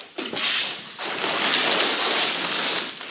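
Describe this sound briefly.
Cardboard rustling as it is handled.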